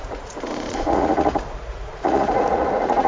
Lithuania, Utena, tree
singing trees in oakwood
2 December